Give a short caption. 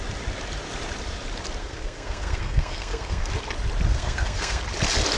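Wind buffeting the microphone with a gusting low rumble, over sea waves lapping and splashing against shoreline rocks.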